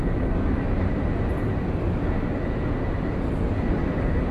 Xihu Station, Taipei - On the platform
On the platform waiting for the train, Binaural recordings, Sony PCM D50 + Soundman OKM II